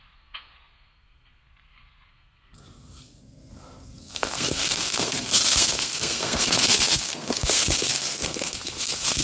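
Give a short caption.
Dry reed stalks crackling and rustling as someone pushes through a dense reed bed on foot.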